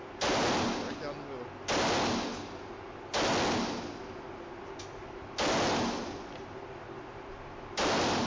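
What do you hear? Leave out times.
Semi-automatic pistol firing single shots at an indoor range, each report ringing briefly in the enclosed lane. There are ten shots.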